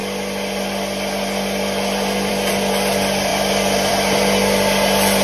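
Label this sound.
crusher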